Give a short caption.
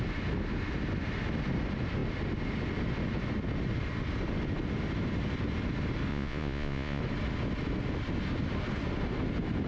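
Motorcycle cruising at a steady road speed: wind rushing over the microphone, with the Yamaha Ténéré 700's parallel-twin engine running underneath at an even pace.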